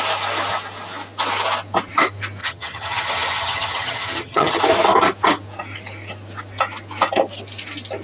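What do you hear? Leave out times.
Bagel halves frying in a little oil in a nonstick pan: a soft, steady sizzle broken by light taps, scrapes and rubs as the bagels are placed and pressed down by hand.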